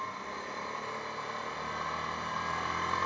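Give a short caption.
Yamaha Grizzly 550 ATV's single-cylinder engine running under way, heard from the handlebars.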